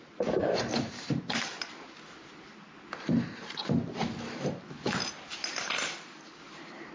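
Metal hand tool clinking and clicking against the trim while leftover brad nails are pulled out: about seven sharp, irregular strikes, cutting off suddenly near the end.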